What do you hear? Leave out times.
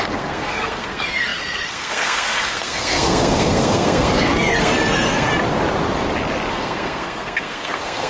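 Ocean surf breaking and washing up a sandy beach, rising and falling in long swells, with a few faint high gliding calls over the wash.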